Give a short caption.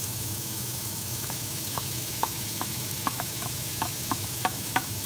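Diced onions and shallots dropping into hot bacon fat in a stainless steel pot.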